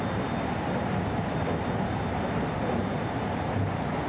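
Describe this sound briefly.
Steady running noise of a 521 series electric train heard from inside a powered car at speed: an even rumble of wheels and running gear on the rails, with a faint steady high tone above it.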